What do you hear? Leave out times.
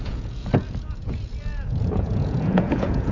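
BMX bike striking a concrete skatepark ledge.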